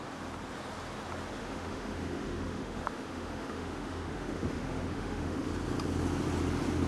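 Boat under way: the steady low drone of its motor under wind noise on the microphone and rushing water, slowly growing louder toward the end.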